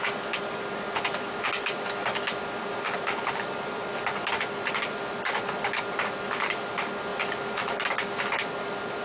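Typing on a computer keyboard: irregular runs of key clicks that stop shortly before the end. A faint steady hum runs underneath.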